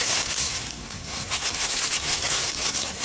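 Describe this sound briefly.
Dry leaf litter crackling and rustling in irregular spurts as a hand digs at the base of a clump of wild onion grass.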